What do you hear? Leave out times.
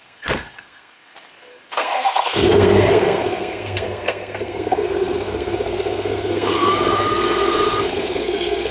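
A few light clicks and knocks.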